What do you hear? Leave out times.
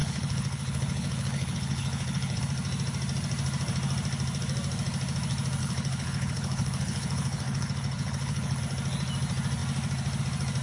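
Steady low drone of a distant diesel locomotive engine running, holding an even level with no change in pitch.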